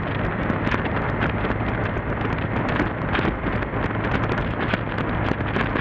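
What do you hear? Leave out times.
Wind noise on the microphone of a moving motorcycle, over the steady running of a Yamaha TDM's parallel-twin engine at an even road speed.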